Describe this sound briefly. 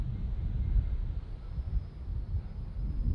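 Low, gusting rumble of wind buffeting the microphone outdoors.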